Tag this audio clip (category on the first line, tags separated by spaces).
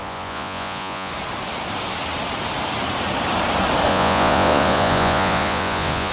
Soundscapes > Urban
bus transportation vehicle